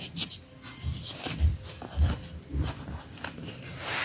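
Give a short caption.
Notebook paper and paper cutouts being handled: rustling and crinkling, with a few sharp clicks along the way.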